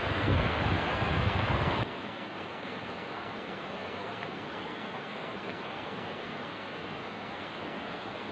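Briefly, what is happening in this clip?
Shallow rocky river rushing over boulders: a steady rush of water. It is louder.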